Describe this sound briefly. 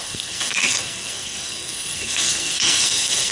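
Bread cubes frying in olive oil in a frying pan, a low steady sizzle.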